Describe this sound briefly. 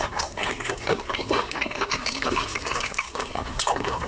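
Close-miked chewing of spicy Buldak carbonara instant ramen noodles: steady wet mouth clicks and smacking.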